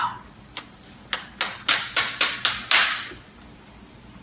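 A short breathy sound, then a quick run of about seven sharp clicks, about four a second, growing louder to the loudest near three seconds in.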